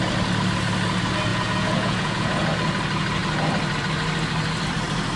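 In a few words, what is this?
truck engine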